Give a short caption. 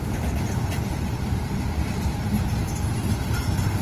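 Freight train cars (tank cars and covered hoppers) rolling past.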